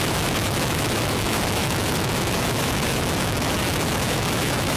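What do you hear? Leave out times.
Motorcycle cruising at a steady speed: its engine and the wind rush over the microphone blend into one loud, unbroken rumble.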